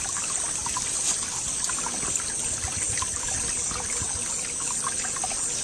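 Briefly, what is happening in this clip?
Water gurgling and trickling faintly into a plastic jerrycan held under the surface of a shallow muddy pool to fill it.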